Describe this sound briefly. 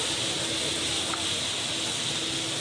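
Half-cooked meat sizzling as it fries in hot oil in a large karahi wok: a steady, loud hiss.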